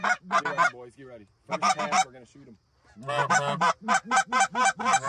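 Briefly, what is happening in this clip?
Canada goose calls blown by hunters.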